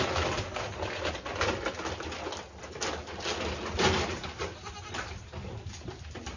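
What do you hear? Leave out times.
Goats bleating at feeding time, over the continuous rustle of straw and feed being raked and poured.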